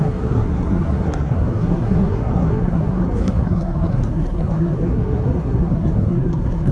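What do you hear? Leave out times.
Car driving along a city street, heard from inside the cabin: a steady low rumble of engine and road noise.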